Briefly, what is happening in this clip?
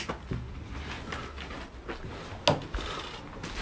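Footsteps and handling noises in a small derelict room: a few sharp knocks and clicks.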